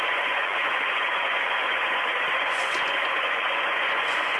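Steady hiss of the Soyuz spacecraft's onboard audio feed, with faint steady tones running through it and no voices.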